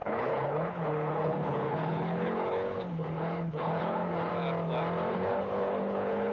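Rally car engine running hard, its pitch stepping up and dropping back several times with throttle and gear changes.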